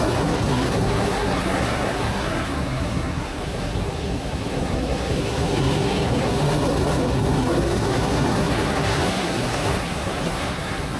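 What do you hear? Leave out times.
Ocean surf breaking and washing up a black sand beach among floating chunks of glacier ice.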